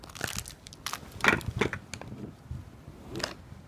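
A child's fingers crinkling and tugging at a plastic blind-bag wrapper that is hard to open, in a few short irregular rustles, the loudest about one and a half seconds in.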